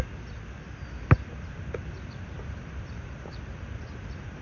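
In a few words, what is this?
basketball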